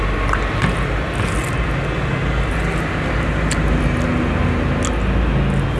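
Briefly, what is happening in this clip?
Eating with the hand from a steel plate: fingers mixing rice and curry against the metal and chewing, heard as scattered small clicks and smacks over a steady low rumble.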